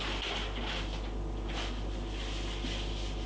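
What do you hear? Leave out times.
Steady low hum with a few faint light clicks and taps of kitchen handling.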